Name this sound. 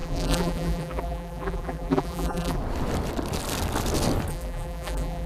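footsteps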